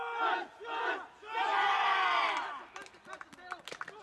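A high school football team's huddle shout: two short called shouts, then one long, loud shout of many voices together.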